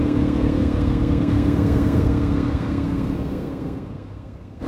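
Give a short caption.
Suzuki DR-Z400E's single-cylinder four-stroke engine running steadily under way on a dirt forest road.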